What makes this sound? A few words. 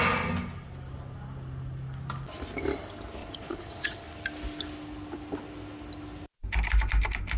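typing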